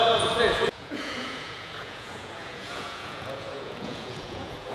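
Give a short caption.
Warm-up in a wrestling hall: repeated thuds and footfalls of wrestlers on the mats, with men's voices.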